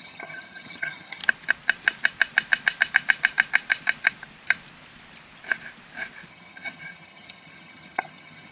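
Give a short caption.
Kitchen knife chopping a small red onion on a wooden cutting board: a few single cuts.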